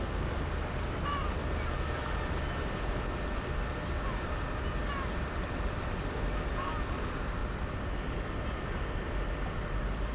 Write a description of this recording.
water flux, river gulls, dam, distant traffic